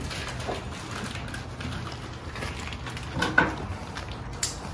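A plastic bag being handled and tugged at with oily hands: light rustling, with a few short sharp clicks about three and a half seconds in and another near four and a half seconds.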